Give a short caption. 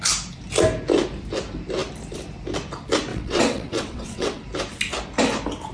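Close-miked eating sounds.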